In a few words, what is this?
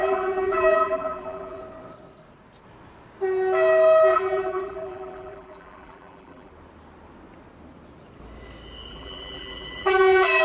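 train horn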